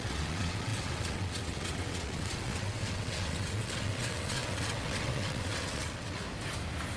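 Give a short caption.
Long, heavy freight train's cars rolling past close by: a steady loud rumble of wheels on rail.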